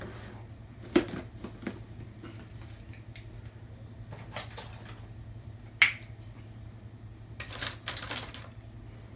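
Scattered clicks and knocks of plastic paint tubes and bottles being handled and rummaged through in a plastic storage box, with one sharp, louder click about six seconds in and a short run of clatter near the end.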